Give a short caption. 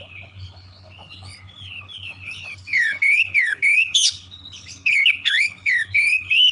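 Oriental magpie-robin singing in full voice.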